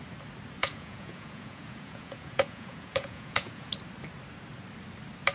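Sharp wooden clicks and knocks, about nine at uneven intervals, as the stakes and trigger sticks of a deadfall trap are pulled out and dismantled beside the log.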